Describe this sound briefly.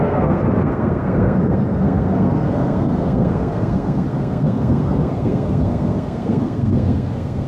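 A loud clap of thunder.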